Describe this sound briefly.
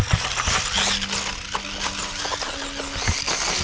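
Tamiya Grasshopper 2 RC buggy with a brushed 28T electric motor driving over rough ground strewn with sticks and debris. The motor and drivetrain run with a continuous hiss, and the wheels and chassis clatter and click over the debris.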